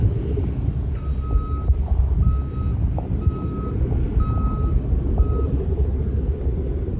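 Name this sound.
reversing alarm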